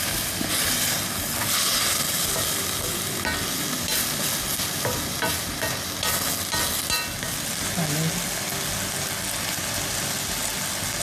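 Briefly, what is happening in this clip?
Chicken and sliced onion sizzling in a hot wok as they are stir-fried with a wooden spatula.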